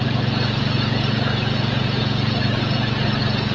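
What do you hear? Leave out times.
Small engine-driven water pump running steadily, a constant low hum, over the rush of water pouring down a small rock cascade.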